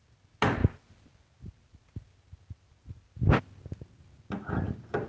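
Hand pop-rivet tool setting a rivet through a steel light-bar bracket, the mandrel snapping off with one sharp crack about three and a half seconds in. Smaller clicks and rasps from the tool's handles and handling come before and after it.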